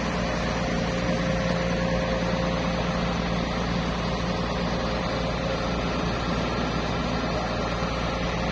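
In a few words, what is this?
concrete pump truck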